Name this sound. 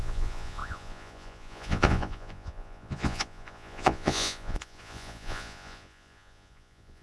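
handling noise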